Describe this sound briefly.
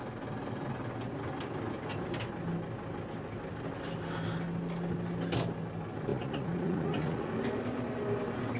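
Tractor engine running steadily while pulling a tine stubble cultivator, its pitch shifting a few times. The implement's frame adds scattered clicks and rattles.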